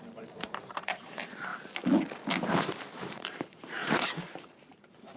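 Handling noise from a hand-held recording camera being moved about: irregular knocks and rubbing on its microphone, loudest a little before the middle. Indistinct voices murmur underneath.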